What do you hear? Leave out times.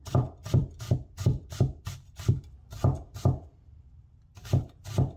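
Chinese vegetable cleaver chopping carrot strips into small dice on a wooden cutting board.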